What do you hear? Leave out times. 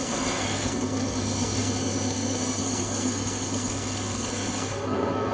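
MIG/MAG welding arc crackling in bursts.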